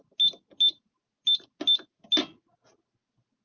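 Scantronic SC-800 alarm keypad beeping at each key press: seven short high-pitched beeps spread over about three seconds, as a user code followed by star, zero, pound is keyed in to arm the panel in instant mode.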